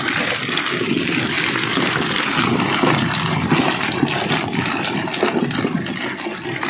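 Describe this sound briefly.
Steady rushing and splashing of water, without a clear rhythm or a single loud event.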